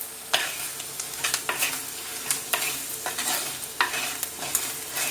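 Wooden spatula stirring and scraping okra around a clay pot, in irregular strokes, with a low frying sizzle underneath.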